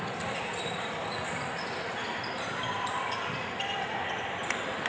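A basketball being dribbled on a hardwood gym floor, over a steady chatter of spectators.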